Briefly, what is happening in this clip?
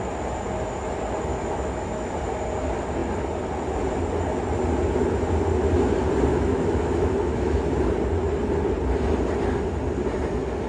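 Running noise inside a Yokohama Municipal Subway 3000A car: a steady rumble of the wheels on the rails under the whine of its Mitsubishi GTO-VVVF traction inverter and motors.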